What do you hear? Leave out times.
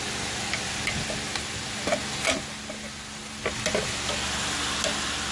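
A steady low mechanical hum, with scattered sharp metallic clicks and knocks from a Hitachi coil nailer's metal parts being handled.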